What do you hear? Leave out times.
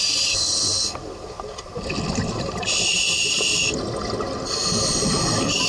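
Scuba diver breathing through an open-circuit regulator underwater.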